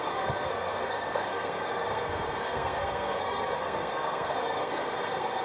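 Servonaut sound module in a 1/14-scale RC Volvo FH16 playing a simulated heavy truck diesel engine at a steady idle through the model's small speaker.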